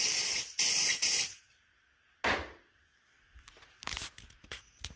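Two short hissing bursts of an aerosol smoke-detector test spray, each about half a second long, aimed at a ceiling smoke detector to set it off. A sharp click follows about a second later, then a few lighter knocks and clicks.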